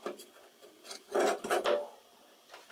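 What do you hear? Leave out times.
Router running at high speed with a steady whine as a bearing-guided bit routes the edge of a plywood block, its pitch wavering slightly as the wood is fed.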